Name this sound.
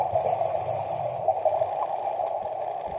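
underwater noise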